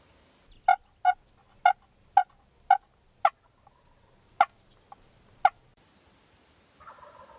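Wild turkey calling: about nine short, sharp, loud notes roughly half a second apart, then a fainter gobble from a roosted gobbler near the end.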